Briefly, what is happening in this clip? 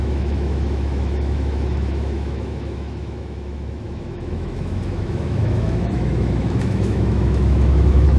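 2018 New Flyer XDE60 hybrid articulated bus in motion, heard from inside: a steady low rumble under a high electric-drive whine that falls in pitch as the bus slows.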